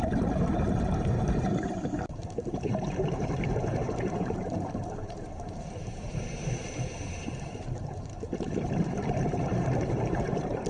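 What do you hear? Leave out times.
Scuba diver breathing through a regulator, heard underwater.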